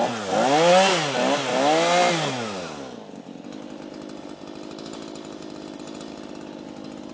Sound effects > Other mechanisms, engines, machines
A small chainsaw cutting down overgrown bushes. Rode NTG-3 (with Rycote fuzzy) into Sound Devices MixPre6. Recorded June 2nd, 2025, in Northern Illinois.